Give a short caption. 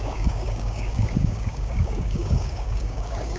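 Small sea waves lapping and washing over shoreline rocks, a steady wash with a low rumble underneath and a few soft thumps.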